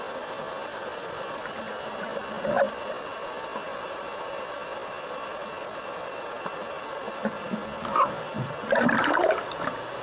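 Water heard through a submerged camera: a steady hiss with short bursts about three and eight seconds in, and a louder rush of water lasting about half a second near the end.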